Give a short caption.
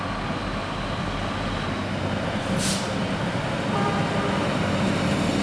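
East Midlands Trains Class 156 Super Sprinter diesel multiple unit approaching and running slowly past, its diesel engines growing steadily louder as it nears.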